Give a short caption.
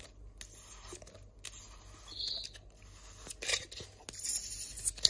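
A small glass jar pressed and twisted inside a cut hole in a black helmet part.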